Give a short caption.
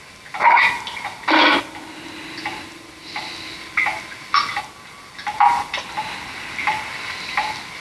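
Water dripping from a leaking roof into a metal bucket: a run of irregular drips and plinks, a few of them ringing on briefly.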